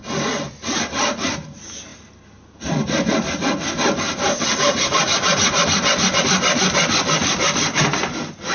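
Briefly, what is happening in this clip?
Japanese rigid-spine pull saw cutting through a thick Japanese pine blank in quick, even strokes. It stops briefly a few times.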